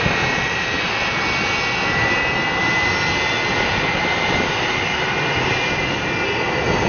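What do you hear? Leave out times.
Idling jet engines of a McDonnell Douglas MD-82, its two rear-mounted Pratt & Whitney JT8D turbofans, as the airliner taxis: a steady high whine over a rushing noise.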